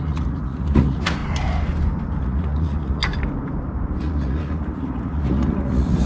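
A few light clicks and taps of hands and parts being worked in a truck's engine bay, over a steady low hum.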